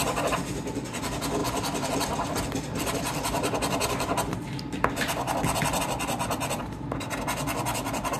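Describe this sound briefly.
A coin scraping the latex coating off a paper scratch-off lottery ticket, with quick back-and-forth strokes that pause briefly a few times.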